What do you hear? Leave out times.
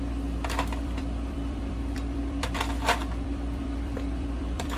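Ice cubes cracking and clinking in a glass of cold milk: scattered short clicks and ticks, a few louder ones, over a steady low hum.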